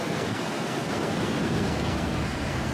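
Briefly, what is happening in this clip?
Ocean surf washing onto a sandy beach, a steady rushing noise, mixed with wind rumbling on the microphone.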